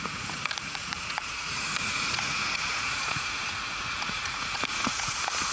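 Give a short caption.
Steady hiss of heavy rain and bicycle tyres spraying on a waterlogged road, with many scattered sharp ticks.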